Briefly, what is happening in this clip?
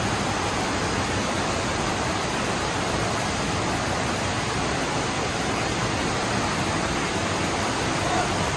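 FlowRider surf simulator's pumped sheet of water rushing steadily up the padded slope.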